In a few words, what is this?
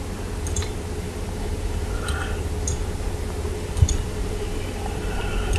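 computer mouse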